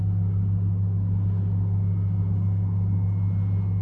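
Steady low electrical hum at an even level, in the kitchen or picked up by the recording.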